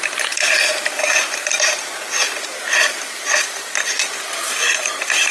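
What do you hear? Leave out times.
Irregular light clicks and scraping of a hose's metal coupling being threaded by hand onto a brass water pressure regulator.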